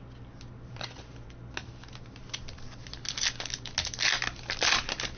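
A foil trading-card pack being torn open by hand, its wrapper crinkling. After a few faint clicks and rustles, a louder stretch of crinkling and tearing comes about three seconds in.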